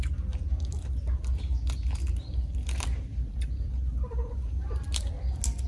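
Shell of a boiled tiger prawn being peeled off by hand: scattered small crackles and snaps as the shell breaks and pulls away from the meat. A steady low hum runs underneath.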